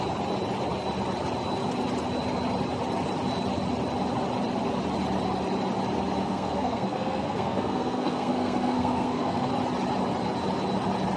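Cheese ball snack production line running: a steady mechanical hum of motors and fans with a thin high whine over it, unchanging throughout.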